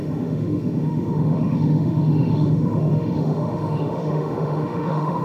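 Distant diesel locomotive engine, a low steady hum that grows gradually louder as the approaching train draws nearer, with small high chirps scattered over it.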